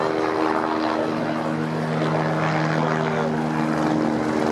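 A steady engine drone holding several fixed pitches, over a rushing noise.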